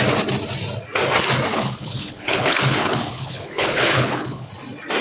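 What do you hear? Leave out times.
Vertical form-fill-seal packing machine with a multihead weigher, bagging cheese balls, running in a steady cycle.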